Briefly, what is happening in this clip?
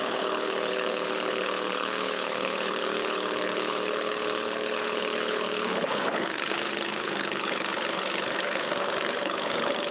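Small garden tractor engine running hard under load as it drags a stoneboat weight sled.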